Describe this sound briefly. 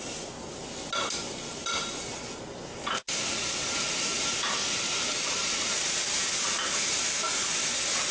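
Strips of raw pork belly sizzling in a hot frying pan. After a few light clicks of tongs.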